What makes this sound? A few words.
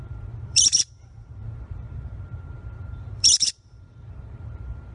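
parrot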